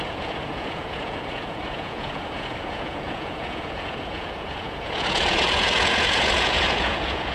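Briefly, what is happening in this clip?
ALCO/MLW FPA diesel locomotive running as it moves slowly down the track.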